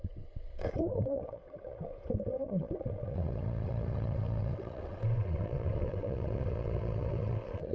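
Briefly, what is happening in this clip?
Underwater sound of a scuba dive.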